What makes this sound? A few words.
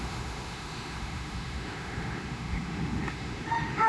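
dog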